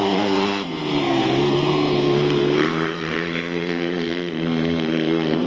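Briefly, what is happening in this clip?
Go-kart engine revving up and down as the kart laps.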